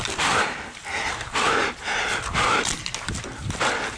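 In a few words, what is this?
footsteps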